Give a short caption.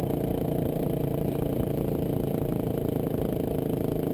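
Motorcycle engine running loudly at one steady pitch, with no revving up or down.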